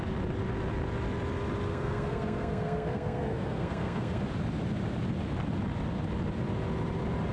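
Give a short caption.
On-board sound of a historic single-seater racing car at speed: the engine note climbs in pitch through the revs again and again and drops back at each gear change or braking point. Heavy wind and road rush on the car-mounted microphone runs under it.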